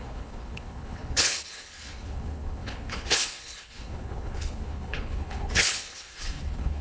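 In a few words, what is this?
knocking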